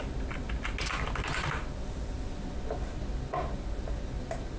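Typing on a computer keyboard: a quick run of keystrokes over the first two seconds, then a few single clicks spaced out through the rest.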